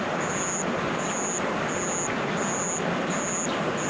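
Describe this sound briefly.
An insect calling.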